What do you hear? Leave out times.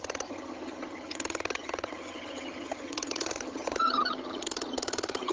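A sleeping puppy snoring.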